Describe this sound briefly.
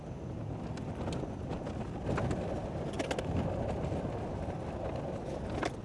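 A vehicle driving along a rough dirt farm track, heard from inside the cab: steady engine and tyre rumble, with several sharp knocks and rattles as it goes over bumps.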